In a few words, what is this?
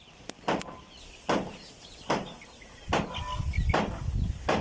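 hammer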